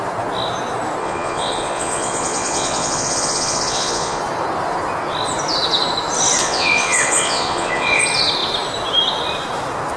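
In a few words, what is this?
birds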